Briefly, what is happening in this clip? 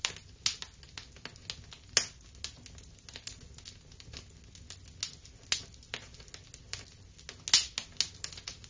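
A fabric puppet head burning, the flames crackling with irregular sharp pops over a steady low rumble.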